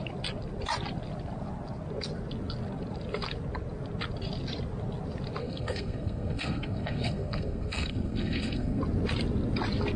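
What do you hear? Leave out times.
Wet squelches and sharp irregular clicks of soft tidal mud under rubber boots and a long-handled digging hoe, over a low steady rumble of wind on the microphone.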